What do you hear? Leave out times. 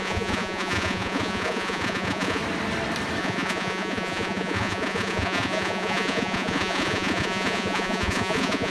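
Fully automatic horizontal hydraulic waste-paper baler running: steady machine noise with a constant hum from its hydraulic power unit.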